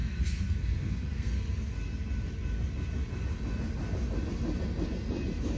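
Railway train passing, a steady rumble of wheels on the rails.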